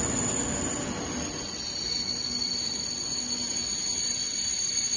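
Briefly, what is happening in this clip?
KTX high-speed train rolling slowly alongside the platform, its rumble fading, with a steady high-pitched whine.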